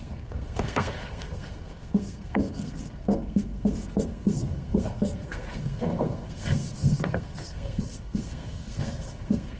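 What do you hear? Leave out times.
Marker writing on a whiteboard: a quiet run of short taps and strokes as symbols are written.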